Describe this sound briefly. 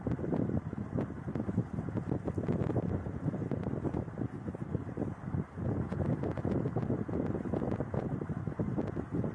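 Wind buffeting the microphone, a steady rough rumble, with water sloshing and splashing as a man washes his face with water from the pool during ablution.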